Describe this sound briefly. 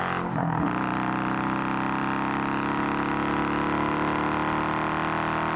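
2012 Dodge Challenger R/T's 5.7-litre Hemi V8 through a Zoomers aftermarket exhaust, heard from inside the cabin, accelerating through the gears of its six-speed manual.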